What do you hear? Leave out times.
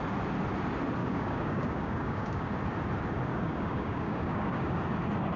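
Boeing C-17 Globemaster III's four Pratt & Whitney F117 turbofan engines running at low power as the jet rolls slowly along the runway after landing.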